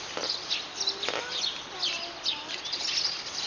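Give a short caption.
Many small birds chirping in quick, high calls throughout.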